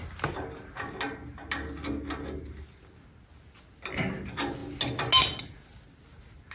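Pliers clicking and scraping on a badly twisted steel cotter pin as it is worked out of the tractor's clutch connecting rod. It comes as two runs of small metal clicks with a short break between, and the sharpest click comes about five seconds in.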